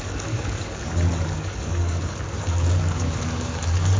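Thick chickpea-flour and tofu batter pouring from a plastic bowl into a pan of cooked tomatoes and peppers, a soft, low-level sound. A single sharp knock comes right at the end.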